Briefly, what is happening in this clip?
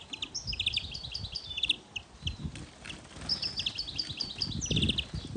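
Finches twittering in short, quick trilled phrases, one after another throughout, over low rumbles.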